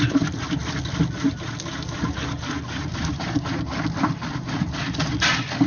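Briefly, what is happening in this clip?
Ginger slicing machine running, a steady motor hum under a rapid, even chatter of its rotary blades cutting ginger roots into chips.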